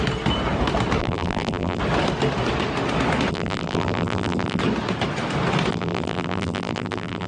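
Miniature passenger train passing close by: the small steam locomotive goes past, then its carriages follow, wheels clicking rapidly and irregularly over the rails. The sound fades near the end as the train moves away.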